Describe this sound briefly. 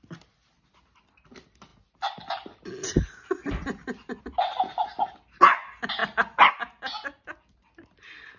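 Pomeranian barking in several short bursts, separated by long quiet gaps.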